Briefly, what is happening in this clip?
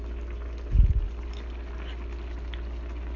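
Spicy seafood noodle broth simmering in a pan, with faint scattered bubble pops over a steady low hum.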